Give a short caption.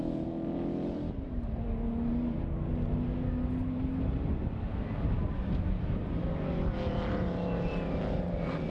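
Circuit racing cars running at speed, their engine notes climbing and dropping through gear changes as they go past, with two or more cars heard at once at times.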